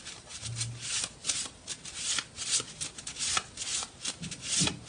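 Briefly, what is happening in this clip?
A deck of oracle cards being shuffled by hand.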